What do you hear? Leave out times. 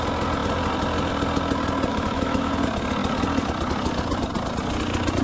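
Motorcycle engine running under way, revving up and down again and again as the throttle is opened and closed.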